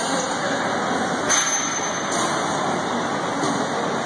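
Automated welding machine running with a steady mechanical noise, with a brief hiss about one and a half seconds in.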